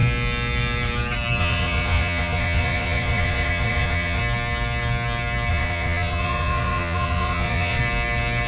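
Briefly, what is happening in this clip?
Electric hair clippers running with a steady buzz while cutting a client's hair.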